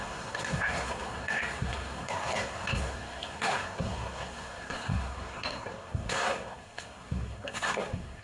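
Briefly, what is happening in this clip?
Steel spoon stirring thick ground coconut paste into diced papaya in an earthenware clay pot, with irregular scrapes and knocks of the spoon against the pot.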